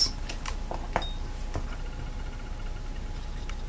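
A few faint clicks and taps in the first two seconds as a small plastic glue bottle and paper pieces are handled on a tabletop.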